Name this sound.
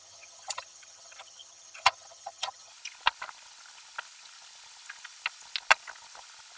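fishing line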